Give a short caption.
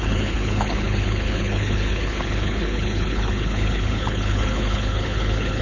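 A vehicle engine idling close by: a steady low drone with a fast rattling texture.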